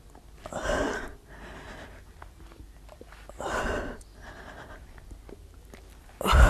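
A woman's heavy breathing during a core exercise: three strong, breathy exhales about three seconds apart, one with each leg extension, with fainter inhales between. The last exhale is the loudest.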